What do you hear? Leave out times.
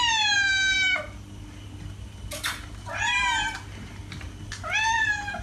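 Domestic cat meowing over and over, begging for treats.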